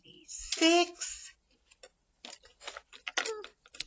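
Wooden craft sticks clicking lightly against each other as they are handled and counted out, a scatter of small clicks through the second half.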